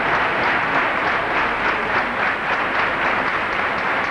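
Crowd of spectators applauding: steady, dense clapping.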